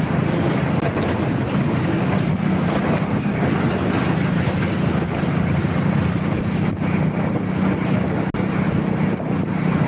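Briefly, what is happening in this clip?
Motorcycle riding along, its engine running steadily under heavy wind noise on the microphone.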